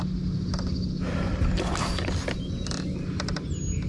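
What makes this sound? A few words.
ambience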